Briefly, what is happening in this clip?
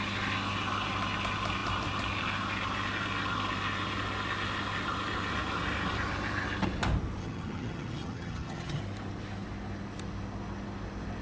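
Rex RL12X front-loading washing machine on its wool cycle, its motor humming steadily as the drum turns.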